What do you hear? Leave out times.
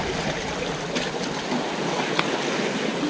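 Sea water washing against the rocks of a breakwater: a steady hiss.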